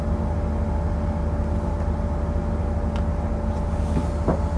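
Coach's diesel engine idling steadily, with a thin steady whine above it. The sound cuts off suddenly near the end.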